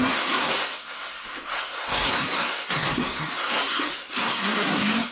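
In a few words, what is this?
packaging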